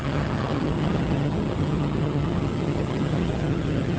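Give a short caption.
Steady rushing roar of turbulent water churned up by the dam's generator discharge, mixed with wind on the microphone.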